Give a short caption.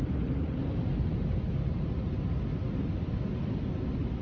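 Touchless car-wash dryer blowers blasting air over the car, heard from inside the cabin: a loud, steady rush of air over a deep rumble.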